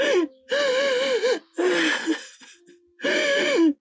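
A woman wailing and sobbing in distress: four drawn-out cries with a quavering, wavering pitch, the second one the longest.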